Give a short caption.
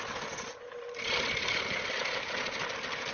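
Belt-driven wood lathe running while a turning tool cuts into a large spinning wooden blank, a steady motor hum under the rough, continuous noise of the tool shearing off chips.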